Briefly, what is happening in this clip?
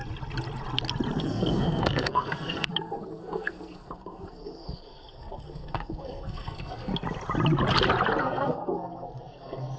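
A scuba diver breathing through a regulator underwater.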